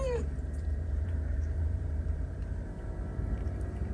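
A cat meowing once, a short call that rises and then falls in pitch, right at the start, over a steady low hum.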